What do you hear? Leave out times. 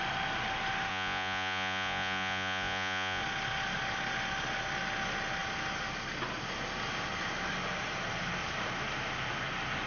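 Old belt-driven universal grinding machine running.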